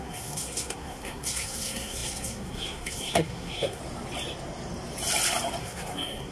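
Close-up chewing of crunchy food, with short crackly bursts and a few sharp clicks, along with rustling and snapping as fresh herb sprigs are picked apart by hand.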